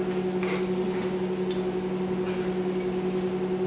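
A steady low electrical hum, with a few faint taps and clicks as a glass liquor bottle is handled, passed and caught by hand.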